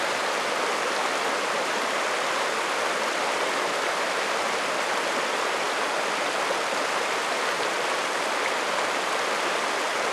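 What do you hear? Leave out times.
Chalk Creek, a shallow alpine mountain creek, rushing steadily over rocks and cobbles.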